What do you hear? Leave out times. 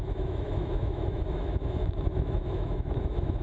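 Steady wind noise buffeting the microphone of a camera on a road bike ridden at race speed, with a continuous hum from the tyres on asphalt.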